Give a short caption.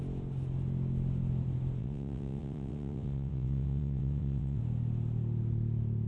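Yamaha R15 V3's single-cylinder engine running under way through an aftermarket exhaust.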